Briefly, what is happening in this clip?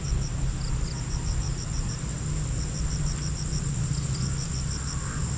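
Insects chirping in vegetation: trains of short, evenly spaced high chirps, several in a row with brief gaps, over a steady thin high drone. A low steady rumble runs underneath.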